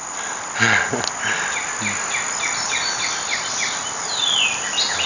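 Steady high-pitched insect buzz from the woods, with a bird singing over it: a run of short repeated chirps from about one and a half seconds in, a falling note, then a louder series of quick repeated notes near the end. A brief low sound about half a second in.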